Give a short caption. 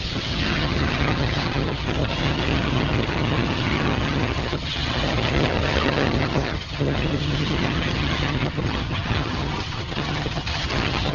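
Wind rushing over the camera microphone and a snowboard scraping over packed snow on a downhill run: a steady, loud rushing noise with small surges and dips.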